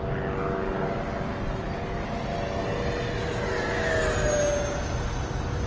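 E-flite F-15 Eagle RC jet's electric ducted fans whining in a low flyby. The whine grows loudest and drops in pitch as it passes, about three and a half to four and a half seconds in.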